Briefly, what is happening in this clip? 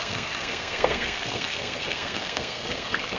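Fish frying in a pan of hot oil.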